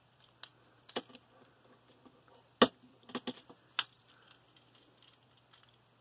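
Plastic parts of a Transformers War for Cybertron Springer action figure clicking and rattling as they are handled and pushed to peg together: a handful of separate sharp clicks, the loudest about three seconds in.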